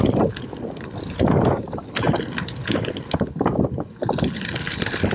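Scott Speedster Gravel 40 gravel bike's tyres crunching over a dirt and gravel track, with uneven rattles and knocks as it bounces over the rough surface.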